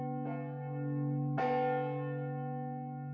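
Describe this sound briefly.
Five swinging church bells ringing together, heard close up in the belfry.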